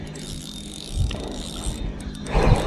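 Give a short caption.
Okuma Helios SX spinning reel being wound in on a hooked bream.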